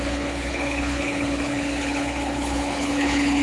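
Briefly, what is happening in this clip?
John Deere 325G compact track loader running and travelling at close range.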